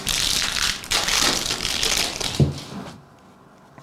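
A trading-card pack wrapper being torn open and crinkled in the hands, a rustling crackle lasting about three seconds.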